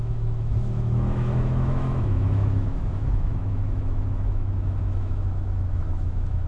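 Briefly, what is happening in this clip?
2019 Mercedes-AMG G63's 4.0-litre twin-turbo V8 running under way, a steady deep engine note whose pitch steps up and down several times as the load and revs change.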